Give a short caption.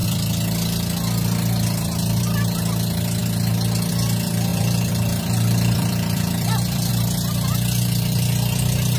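Engine of a motorised outrigger boat running steadily under way, with an even hiss of wind and water.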